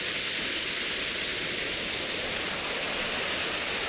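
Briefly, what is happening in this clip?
Small waterfall pouring into a rock pool.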